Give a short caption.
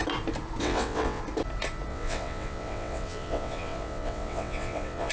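A few faint, light clicks and taps from a 1:43 scale model of a VAZ-2102 fire-service estate car being handled, its small hinged panels moved by hand.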